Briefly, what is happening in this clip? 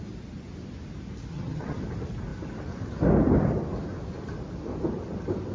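Thunder rumbling over steady rain. There are four rolls.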